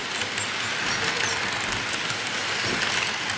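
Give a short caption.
HO scale model freight cars rolling past on sectional track: a steady rolling rattle of the wheels with sharp clicks now and then.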